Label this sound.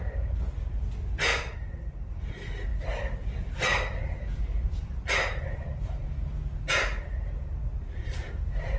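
breathing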